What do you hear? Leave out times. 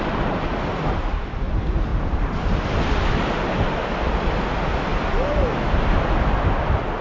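Sea waves breaking and washing over a pebble shore.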